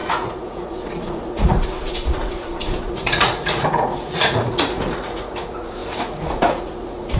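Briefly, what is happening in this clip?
Kitchen clean-up sounds: scattered knocks and clatters of dishes, utensils and containers being moved around on a countertop and put away, about a dozen separate bumps over the stretch. A steady low hum runs underneath.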